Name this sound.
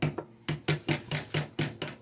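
hammer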